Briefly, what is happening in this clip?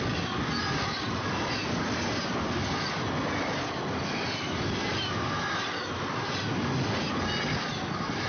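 Union Pacific intermodal freight train rolling past close by: a steady, loud rumble and clatter of steel wheels on the rails, with short high wheel squeals scattered through it.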